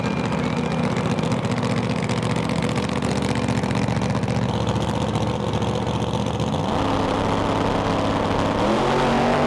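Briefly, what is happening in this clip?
Drag-racing funny car engine running loud and steady through the burnout and staging.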